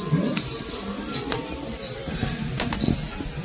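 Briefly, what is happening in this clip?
Honey bees on an open brood frame buzzing in a low, wavering hum.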